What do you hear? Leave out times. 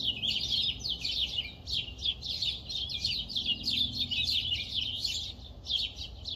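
A dense dawn chorus of many birds chirping and twittering all at once, a continuous loud chatter with no gaps. A low steady rumble runs underneath.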